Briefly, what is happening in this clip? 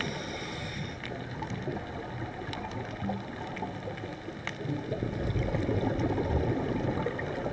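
Underwater sound on a coral reef heard through a camera housing.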